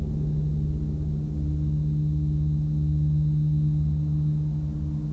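A sustained low, gong-like drone from the drama's score holds one steady pitch, with a slow throbbing rumble beneath it.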